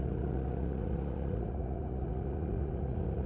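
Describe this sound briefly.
2024 Honda NC750X's 745 cc parallel-twin engine and exhaust under hard acceleration.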